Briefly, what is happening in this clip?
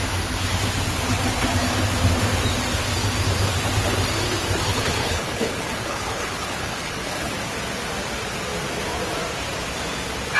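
Steady background rush of an indoor aviary.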